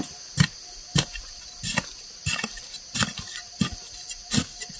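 Irregular series of short knocks, about two a second, from a hand spade striking and working loose soil while digging up June beetles. A steady high-pitched insect drone runs underneath.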